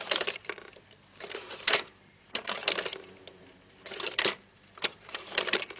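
Mechanical clattering and rattling in short bursts of clicks, six or seven of them at irregular spacing, about one a second.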